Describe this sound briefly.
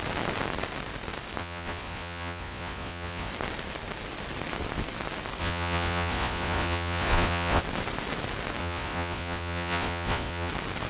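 Surface noise of a silent film's blank soundtrack: a steady hiss with light crackle, broken by three sharp pops spread through it.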